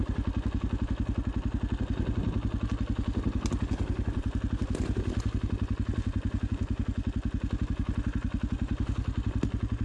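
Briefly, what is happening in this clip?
Single-cylinder four-stroke dirt bike engine running steadily while riding.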